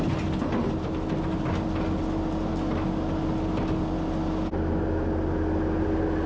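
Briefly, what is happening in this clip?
Kubota SVL75 compact track loader's diesel engine running steadily at working speed.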